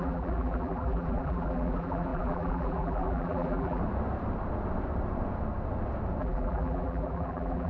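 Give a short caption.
Scania K124 360 coach's inline-six diesel running steadily at highway cruising speed, heard from inside the driver's cab. An even drone of engine and tyre noise, with no sudden sounds.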